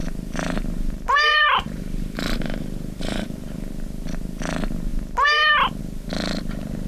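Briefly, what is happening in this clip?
Domestic cat meowing and purring, used as a timer's end alarm.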